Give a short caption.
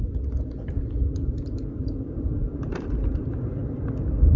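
Light, irregular clicks and crinkles of a foil backpacking-meal pouch being squeezed and poured out, with small pieces of camp gear handled alongside.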